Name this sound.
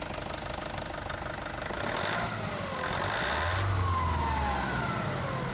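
diesel engine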